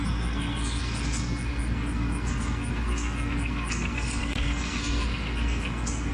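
Backyard ambience: small birds calling in short high chirps, repeated over and over. About three seconds in there is a rapid even trill lasting a couple of seconds. A steady low rumble runs underneath.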